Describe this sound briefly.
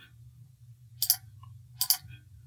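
Computer mouse clicking.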